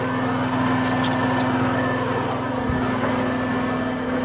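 A steady mechanical hum holding one constant tone, with faint handling rustles and clicks and a soft thump about three seconds in.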